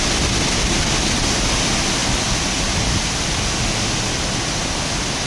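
Hurricane wind rushing steadily through palm trees and dense foliage, with a low rumble of wind buffeting the microphone.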